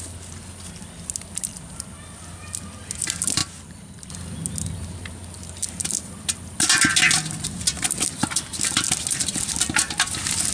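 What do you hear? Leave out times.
Live fish being picked by hand out of a wet cast net and dropped into an aluminium pot of water: irregular wet slapping, flapping and rustling of net mesh, in scattered bursts with a few louder clusters.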